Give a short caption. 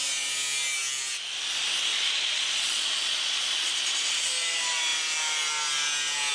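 A 4.5-inch angle grinder with a thin metal-cutting wheel cutting through a car's steel fender arch.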